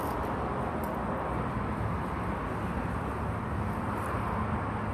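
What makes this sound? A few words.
air rifle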